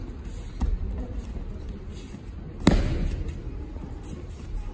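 Aikido partner's body hitting tatami mats in breakfalls: a lighter thud about a second in and a loud slap-and-thud near three seconds, each echoing in the hall.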